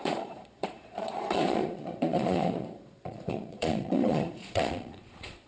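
Hand tools clattering in a metal tool-chest drawer as it is rummaged through for a small hammer: a string of sharp knocks and rattles.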